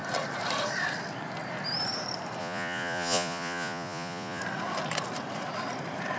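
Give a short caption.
A 1/8-scale RC rock crawler driving slowly over loose gravel: its small electric motor and gears whir while stones click and crunch under the tyres.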